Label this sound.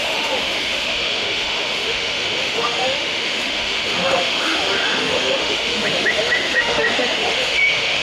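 train horn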